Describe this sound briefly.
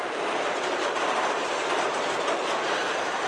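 Freight train of autorack cars rolling past: steady rumble and hiss of steel wheels on rail.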